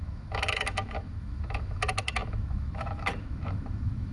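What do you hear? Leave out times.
Small quarter-inch socket ratchet clicking in short runs as it loosens the screw on a spa pump motor's rear end cap, with a few single clicks later on.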